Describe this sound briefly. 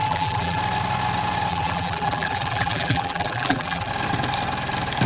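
Budget wood-turning lathe's motor running with a steady whine as a wet log spins on it, while a hand chisel cuts into the turning wood.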